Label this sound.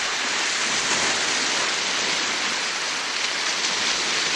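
water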